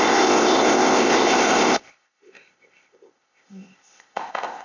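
Electric mixer grinder (mixie) running loud and steady as it grinds soaked almonds with milk, cutting off abruptly about two seconds in. Near the end a kadai is set down on the gas stove's burner grate with a short clatter.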